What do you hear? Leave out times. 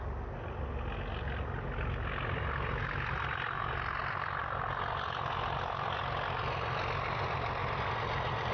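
Two English Electric Class 37 diesel locomotives passing under power, their V12 engines working hard.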